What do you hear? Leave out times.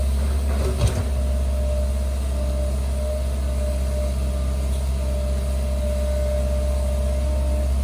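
Hitachi excavator's diesel engine running steadily under a digging load.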